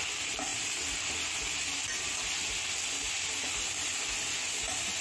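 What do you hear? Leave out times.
Sliced vegetables sizzling in hot oil over a high flame while being stir-fried.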